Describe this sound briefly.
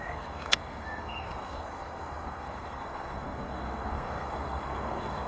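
Small birds chirping in short scattered calls over a steady outdoor hiss and low rumble.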